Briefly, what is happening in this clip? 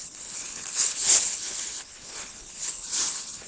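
Dry cut grass rustling and swishing as it is handled by hand, in several separate swishes, over a steady high insect hiss.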